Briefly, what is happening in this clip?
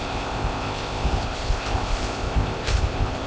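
Wind rumbling on an outdoor microphone, a steady low noise, with a few faint short rustles of dry fallen leaves underfoot.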